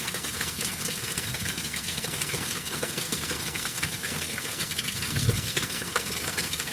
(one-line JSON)
{"title": "frozen waterfall near Baltic Sea", "date": "2010-01-30 18:06:00", "description": "cold winter day after some fresh snow we take a short walk out to the sea.", "latitude": "54.48", "longitude": "10.15", "altitude": "6", "timezone": "Europe/Tallinn"}